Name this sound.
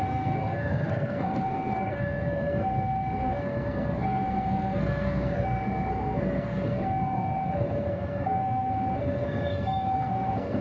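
level crossing alarm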